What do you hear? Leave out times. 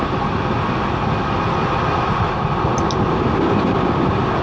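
Steady rush of wind on the camera microphone and tyre rumble from a bicycle riding on asphalt.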